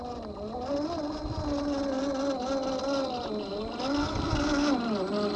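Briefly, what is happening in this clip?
RC4WD Trail Finder 2 1/10-scale crawler's electric motor and gearbox whining, the pitch gliding up and down with the throttle.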